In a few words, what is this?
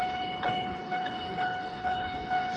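crossing alarm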